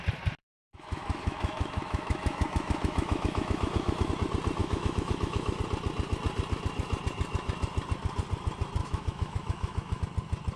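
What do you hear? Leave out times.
Yanmar single-cylinder diesel of a Quick G1000 two-wheel hand tractor chugging steadily under load while ploughing a muddy field, an even rapid run of firing pulses.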